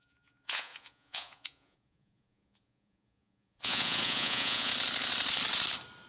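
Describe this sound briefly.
Lambda Defence GHM9-G gas blowback airsoft SMG firing.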